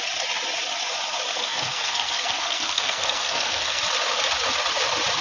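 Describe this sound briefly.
Small spring-fed waterfall spilling from a stone channel and splashing into a shallow pool.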